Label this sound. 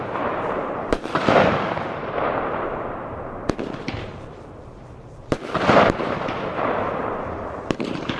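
firework battery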